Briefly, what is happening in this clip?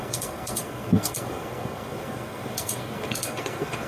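Computer mouse clicks and keyboard key presses, single sharp clicks at irregular intervals.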